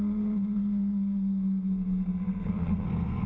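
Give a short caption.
Motorcycle engine heard from on board while riding, its note rising and falling with the throttle and dropping back sharply a few times as the throttle closes or the gear changes.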